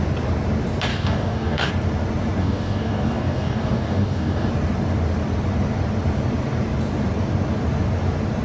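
Two sharp clinks of a metal spoon about a second apart, over a steady low hum.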